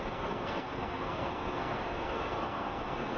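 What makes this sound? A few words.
truck engine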